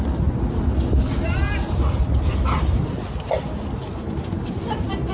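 A dog making a few short whines and yips, with one sharp yelp about two thirds of the way through, over a low rumble that eases about halfway.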